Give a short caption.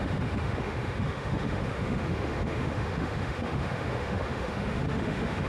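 Steady road noise from a vehicle travelling at highway speed: engine and tyre hum under a gusty low rumble of wind buffeting the microphone, with a faint steady whine on top.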